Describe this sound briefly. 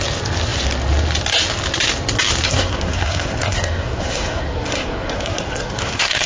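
Crinkling and rustling of bouquet wrapping paper and plastic mesh netting handled around a flower bouquet, in short sharp bursts.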